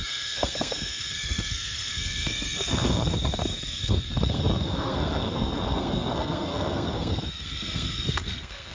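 Zip line trolley running fast along the steel cable with a steady high whine, under heavy wind rumble on the microphone. It dies down near the end, with a sharp click about eight seconds in.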